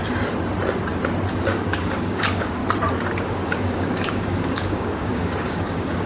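A person chewing a bite of crispy salted-egg-coated fried chicken drumstick: faint, irregular crunches and mouth clicks.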